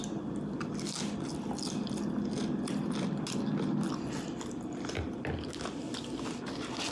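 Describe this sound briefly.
Close-miked chewing of crunchy tacos: a run of many short, sharp crunches and mouth clicks at irregular intervals.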